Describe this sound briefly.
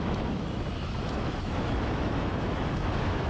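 Loud, steady wind noise on the microphone while riding an electric dirt bike over a rough gravel trail, with tyres crunching over stones and scattered small knocks from the bumps.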